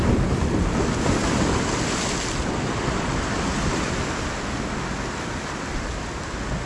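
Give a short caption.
Surf breaking and washing up the beach, with wind buffeting the microphone.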